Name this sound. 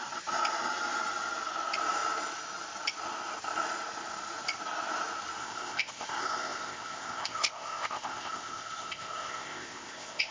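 blowlamp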